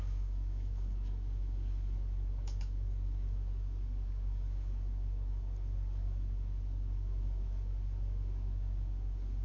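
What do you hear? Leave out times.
Steady low hum in the room tone.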